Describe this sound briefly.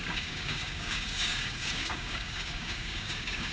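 Ivatt Class 2MT steam locomotive running, heard from the footplate: a steady rumble and hiss of the engine and wheels on the rails.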